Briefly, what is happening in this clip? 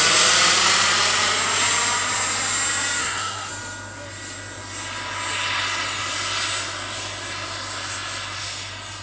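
Turbine-powered scale model of an SA-315B Lama helicopter in flight.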